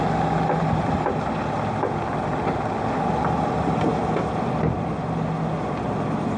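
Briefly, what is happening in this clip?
2016 Nissan Rogue's left front wheel area clicking and creaking while the wheel is turned at low speed: a string of sharp clicks at uneven intervals over steady tyre and engine noise. The owner calls it an abnormal noise.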